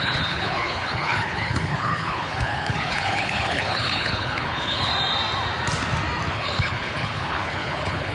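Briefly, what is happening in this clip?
Indoor volleyball rally on a sport court in a large hall: shoes squeaking in short chirps, a few sharp ball hits, and a steady background of players' and spectators' voices.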